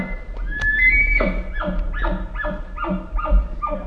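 Bull elk bugle: a high whistle that rises and breaks, a second long whistle, then a run of about nine deep chuckles, roughly three a second.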